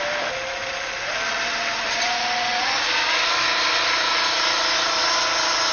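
A small RC boat's electric outboard motor and its 3D-printed plastic bevel-gear drivetrain whining steadily under way. The whine steps up in pitch about a second in and again about three seconds in as the throttle comes up.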